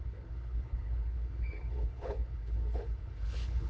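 Steady low hum of a quiet room, with faint small scratches of fine-tip pens drawing on paper and a short hiss near the end.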